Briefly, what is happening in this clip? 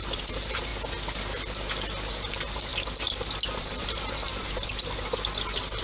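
Small stone garden fountain trickling and splashing into its basin, faint and steady, with many small irregular drips.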